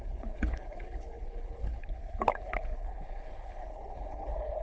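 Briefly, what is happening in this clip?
Muffled water sound heard through a GoPro's waterproof housing held underwater.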